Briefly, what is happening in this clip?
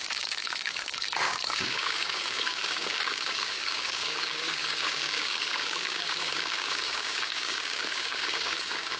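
Battered chicken drumsticks deep-frying in a wok of hot oil: a dense, steady crackle and sizzle of bubbling oil.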